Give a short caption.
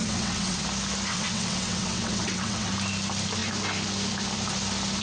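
Breaded bread samosas deep-frying in hot oil in a frying pan.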